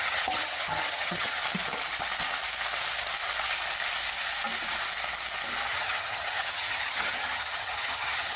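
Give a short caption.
Curry leaves frying quietly in hot oil in a wok.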